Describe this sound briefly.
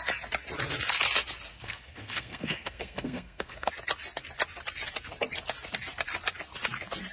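A golden snub-nosed monkey eating lettuce close to the microphone: irregular crisp crunches, snaps and rustles of leaves being torn and chewed.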